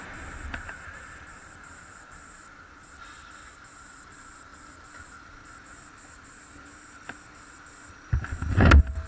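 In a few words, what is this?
motorcycle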